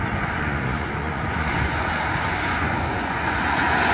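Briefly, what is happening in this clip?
A diesel-hauled passenger train running away into the distance: a steady rumble of the CFR class 65 'Jimmy' locomotive's engine and the train on the rails.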